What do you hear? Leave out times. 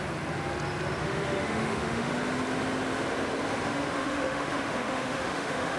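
Forestry skidder's diesel engine working under load as the machine drives through deep mud, its note rising and falling.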